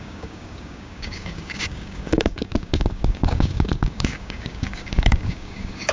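Handling noise on a wooden tabletop: a quick run of sharp knocks and clicks starts about two seconds in and lasts about two seconds, with a couple more knocks near the end, as the camera and a small firework shell are moved around.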